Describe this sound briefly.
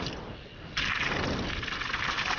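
Mountain bike descending fast on a rough gravel trail: tyres crunching over loose stones and the bike rattling with constant small knocks, under heavy wind buffeting on the camera microphone.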